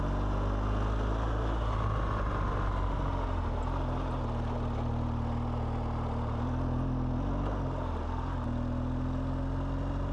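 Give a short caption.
BMW GS Adventure motorcycle engine running while riding, its pitch rising and falling gently with the throttle over a steady low rumble.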